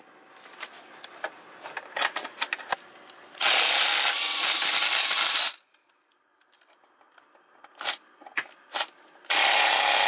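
Cordless impact driver hammering out the seat-belt anchor bolts (T50 Torx): two bursts of about two seconds each, several seconds apart. Small clicks and knocks of the socket against the bolts come before and between them.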